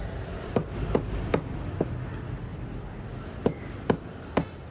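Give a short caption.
Cleaver chopping a yellowfin tuna loin into cubes on a thick wooden board.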